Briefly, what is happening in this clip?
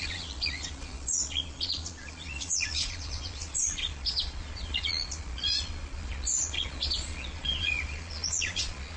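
Several songbirds singing in a dawn chorus: many short, high chirps and trills overlapping, over a steady low rumble, with a faint hum that comes and goes.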